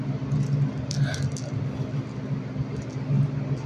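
Close rustling and a short flurry of small clicks about a second in, from a hand moving right by the microphone, over a steady low hum.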